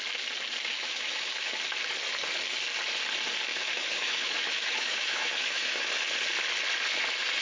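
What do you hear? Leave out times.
Unfloured, seasoned chicken wings frying in hot oil in a pan.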